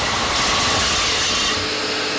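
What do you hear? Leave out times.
RT-160 handheld core drill running with its core bit cutting into clinker brick, a dust-extraction vacuum running with it: a loud steady grinding whine.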